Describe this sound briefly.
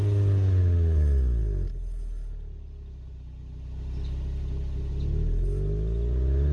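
Car engine revved repeatedly while it stands, with clip-on whistle inserts in the exhaust tailpipe sounding a turbo-like tone that rises, holds and falls with the revs.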